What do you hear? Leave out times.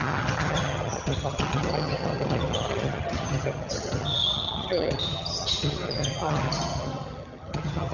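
Indistinct chatter of players in a large gym hall, with occasional thuds of a ball bouncing on the hardwood floor.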